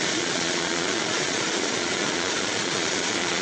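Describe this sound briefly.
Automatic tunnel car wash running: a steady, loud rush of water jets spraying onto a car and streaming off it, with the constant noise of the wash machinery.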